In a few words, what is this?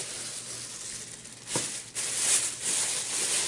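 paper bag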